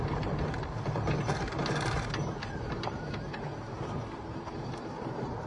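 Low rumble with a dense rattle of short clicks, the noise of the camera moving across dirt and gravel; it drops away sharply at the very end.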